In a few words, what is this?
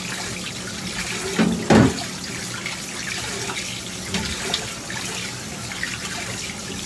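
kitchen tap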